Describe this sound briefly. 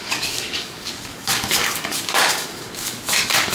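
A deck of tarot cards being shuffled by hand: a run of irregular soft card slaps and rustles.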